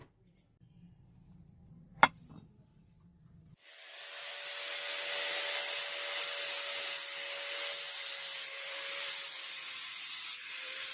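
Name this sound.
angle grinder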